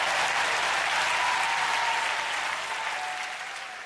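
Audience applause, fading out steadily to near silence.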